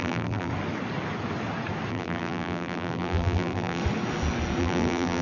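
Small engine of a radio-controlled model boat running at a steady high buzz over the hiss of water. The note fades into the water noise after about a second and comes back near the end.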